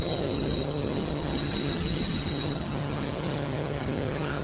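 Wind buffeting the microphone in a steady low rumble, with surf breaking over the shoreline water. A thin high whine runs alongside and stops about three seconds in.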